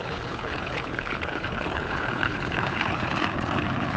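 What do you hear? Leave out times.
Battery-powered Trackmaster toy train running on plastic track close by, pulling a string of toy trucks.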